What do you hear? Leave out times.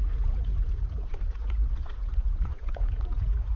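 Wind buffeting the microphone in a loud, uneven low rumble, with faint scattered ticks and slaps of choppy water against boat hulls.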